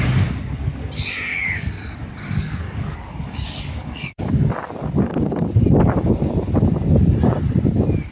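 Outdoor ambience with a few short bird chirps in the first half. After a sudden cut about halfway, it turns to irregular low rumbling buffets on the microphone.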